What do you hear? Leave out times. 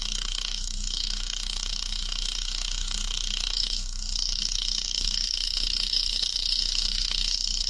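Steady high buzz of a power-assisted engraving graver cutting spiral scrolls into a coin, with a low hum beneath.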